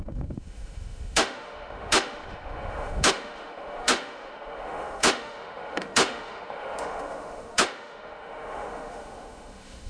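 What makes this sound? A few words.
pistol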